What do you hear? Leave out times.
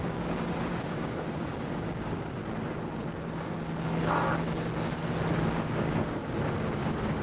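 GMC Syclone's turbocharged 4.3-litre V6 running hard, heard from inside the cab, its pitch stepping up and down as the throttle changes. Steady wind and road noise run underneath.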